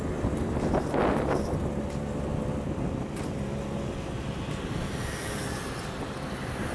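Honda Gyro Up scooter's small engine running steadily while riding at about 30 km/h, with wind buffeting the microphone. A brief louder rustle comes about a second in.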